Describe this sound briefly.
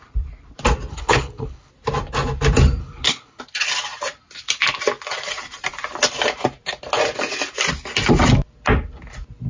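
Plastic bread bag and foil butter wrapper crinkling and rustling, with short clicks and knocks as slices go into a pop-up toaster and a knife cuts butter on a wooden board.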